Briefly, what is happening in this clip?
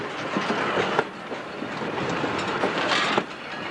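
Goods wagons rolling slowly past close by during shunting: steel wheels knocking over rail joints and points with irregular clanks and bangs, and now and then a thin wheel squeal on the curve.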